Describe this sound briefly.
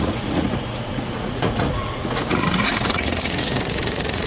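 A few light clicks and knocks.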